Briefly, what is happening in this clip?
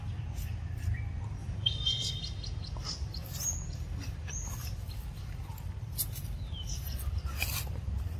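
Outdoor ambience.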